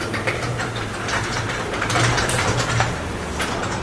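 Chalk on a blackboard being written with: a quick run of small taps and scratches, over a steady low hum.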